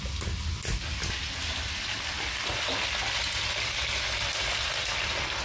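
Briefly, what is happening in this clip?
A meat, potato and carrot stew sizzling and bubbling in a frying pan.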